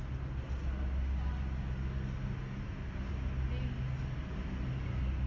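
A steady, loud low mechanical drone with indistinct voices faintly in the background.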